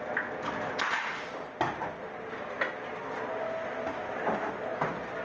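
A board is being fitted to a wall and fastened with a pneumatic nail gun: a series of sharp knocks and shots about a second apart, with a longer rustling burst about half a second in.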